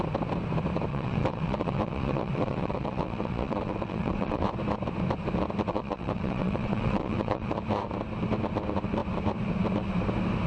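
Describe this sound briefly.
Foxbat light aircraft's engine and propeller droning steadily in flight, with the rush of the airflow over the outside-mounted camera.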